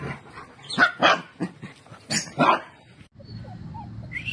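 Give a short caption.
Puppies yipping and barking in short, high bursts.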